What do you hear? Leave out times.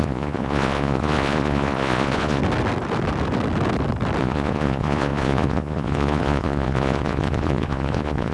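Motorcycle ride with heavy wind buffeting the microphone, the bike's engine running underneath, loud and steady throughout.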